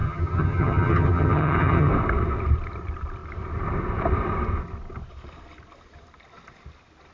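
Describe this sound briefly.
Water splashing and sloshing around a canoe, with sharp knocks against the hull and low wind buffeting on the microphone.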